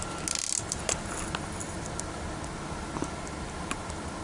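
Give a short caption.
Shrink-wrapped album being handled: cellophane wrap rustling.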